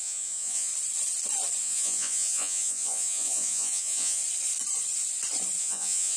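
Sliced onions and green chillies sizzling in hot oil in a kadai while being sautéed. A metal slotted spatula stirs and scrapes them in a run of quick strokes from about half a second in.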